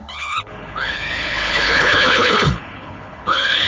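Horse whinnying: one long neigh starting about a second in and lasting nearly two seconds, then a second whinny starting near the end.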